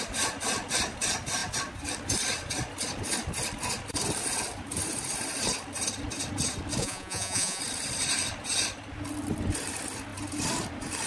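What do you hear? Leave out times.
Wood lathe running while a turning tool cuts into a large spinning wood blank: a steady scraping with a fast, uneven train of ticks as the tool bites the wood.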